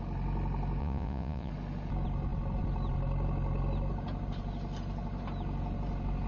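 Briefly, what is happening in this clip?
Diesel engines of a JCB 3DX backhoe loader and a Mahindra Arjun tractor running steadily as the loader's bucket tips sand into the trolley, with a few short knocks.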